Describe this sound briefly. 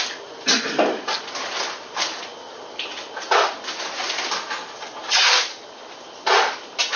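Irregular short rustles and crinkles of plastic masking sheet and tape being handled on a car body, with a few louder sharp bursts.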